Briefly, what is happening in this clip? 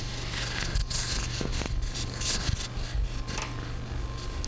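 Irregular, continuous close rubbing and scratching noises, dense strokes one after another, over a steady low hum.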